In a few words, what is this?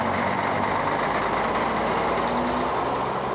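vehicle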